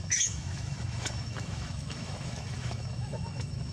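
Baby macaque in dry leaf litter: one short, sharp, high-pitched sound about a third of a second in, then a couple of faint clicks, over a steady low hum.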